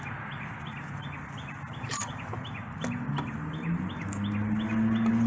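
Chicks peeping in a steady run of short high calls, about three a second. From about halfway a low hum slowly rises in pitch and grows louder.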